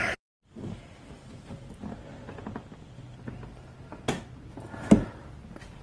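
A near-quiet room with a brief rustle right at the start and two faint sharp clicks near the end, about a second apart.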